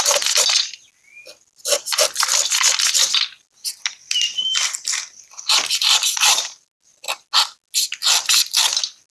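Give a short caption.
Large knife shaving the bumpy rind off a whole unripe jackfruit in short, irregular crunching and scraping strokes.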